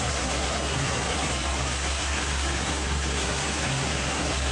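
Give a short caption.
Rotec R2800 seven-cylinder radial aero engine running steadily during its first test run as a brand-new engine.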